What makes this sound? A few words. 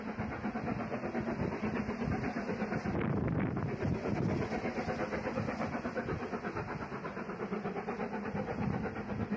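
steam locomotive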